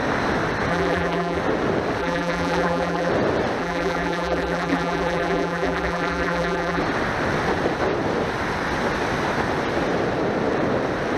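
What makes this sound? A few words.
wind noise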